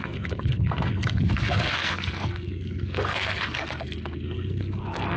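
Shallow muddy water splashing and sloshing as hands grope through it and feet wade, with a couple of louder splashes about two and three and a half seconds in.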